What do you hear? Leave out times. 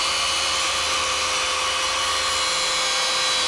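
Angle grinder with a sanding disc running steadily against a steel weed-slasher blade, stripping its paint down to bare metal. The motor's whine dips briefly in pitch several times.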